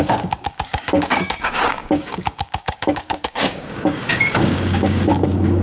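A rapid, irregular run of sharp clicks and taps, with a low steady hum coming in about halfway through.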